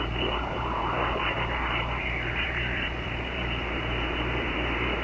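Shortwave receiver audio: static and hiss from an SDR tuned slowly up through the 49-metre band near 6.04 MHz, with faint traces of a weak station in the noise. Under it runs a low hum that pulses in a regular rhythm.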